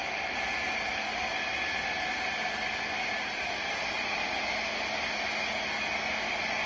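Hand-held hair dryer running steadily: an even hiss of rushing air with a faint steady whine through it.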